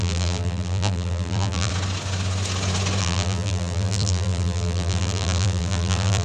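Besan-battered green chillies deep-frying in hot oil in a wok: a steady sizzle with scattered pops and crackles, over a constant low hum.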